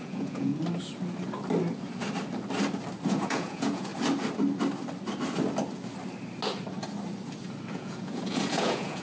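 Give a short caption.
A large cardboard box being handled and its top flap worked open by hand and with a blade: scattered sharp clicks and taps of cardboard.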